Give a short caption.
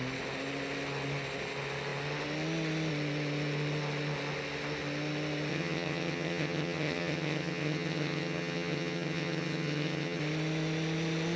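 Motor and propeller of a small remote-controlled aircraft heard from its onboard camera.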